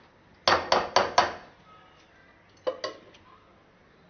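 Metal ladle clinking against a steel cooking pan while stirring gravy: a quick run of four clinks just under a second in, then two more about three seconds in.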